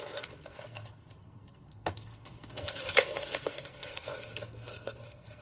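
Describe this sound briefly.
Paper raffle slips being rummaged in a plastic cup and unfolded by hand: rustling and crinkling in three spells with quiet gaps between, with sharp little clicks of the slips and fingers against the cup.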